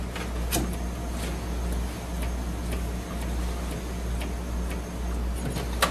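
Brother MFC-J5920DW inkjet printer running its initial ink-system preparation: light mechanical clicks, roughly one a second and not quite regular, over a low steady hum.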